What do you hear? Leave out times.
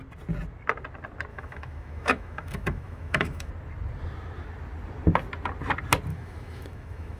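Wooden nesting-box access door of a chicken coop shut with a knock.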